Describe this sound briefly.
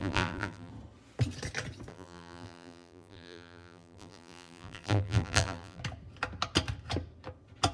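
Hard plastic dishwasher sump and filter parts clicking and knocking as they are handled and fitted back together.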